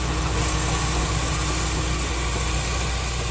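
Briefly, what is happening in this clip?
Caterpillar D4H crawler bulldozer's diesel engine running steadily with a low hum.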